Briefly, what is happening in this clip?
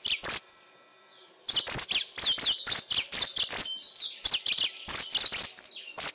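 Yellow-fronted canary (Mozambique canary) singing: long runs of rapid, high-pitched twittering, broken by two short pauses.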